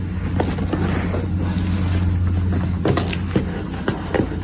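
A cardboard parcel box being handled on a table: soft rustling, then a few sharp knocks and clicks from the box in the last two seconds, over a steady low hum.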